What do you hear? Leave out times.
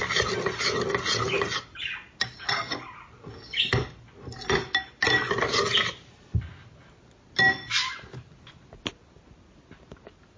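Metal spoon stirring thick slime glue mixed with red acrylic paint in a plastic bowl.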